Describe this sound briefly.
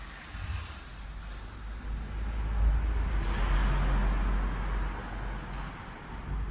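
A vehicle passing by.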